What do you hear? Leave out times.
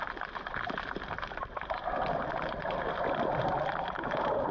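Water sloshing and gurgling around a GoPro in its waterproof housing while snorkeling, muffled, with many small crackles and a low rumble.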